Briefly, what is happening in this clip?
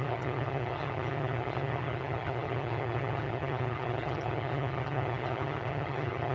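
A steady low mechanical hum, like a motor running, that holds the same level throughout, with a few faint clicks.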